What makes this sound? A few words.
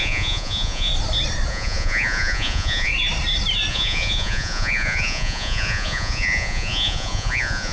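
bird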